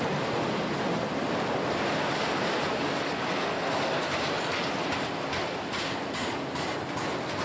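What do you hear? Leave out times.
Freight train of boxcars and autorack cars rolling past close by: a steady, loud rumble of steel wheels on the rails.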